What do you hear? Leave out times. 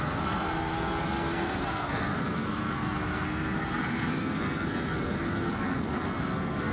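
Yamaha R15 V3's single-cylinder engine running at high revs under wind rush.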